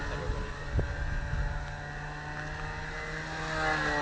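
Radio-controlled model Spitfire's motor and propeller running at speed as the plane makes low passes. The pitch drops as it flies past, at the start and again near the end.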